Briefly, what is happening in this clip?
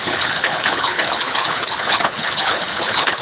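Hailstorm: a dense, steady clatter of countless wind-driven hailstones striking the ground, plants and an above-ground pool.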